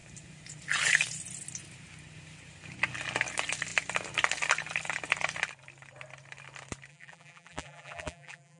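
Annatto seeds frying in hot cooking oil in an aluminium wok: a loud burst of sizzling about half a second in, then dense crackling and popping that eases off about five and a half seconds in.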